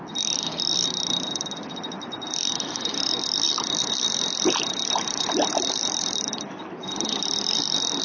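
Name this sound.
insects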